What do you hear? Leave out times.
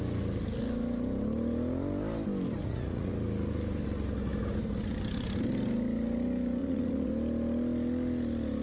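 Kawasaki quad's V-twin engine running under the rider at low trail speed. Its pitch dips and climbs again and again as the throttle is eased and opened.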